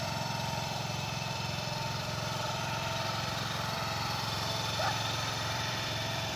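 Small engine of a stand-on compact loader running steadily as the machine moves through snow. A brief high-pitched sound is heard about five seconds in.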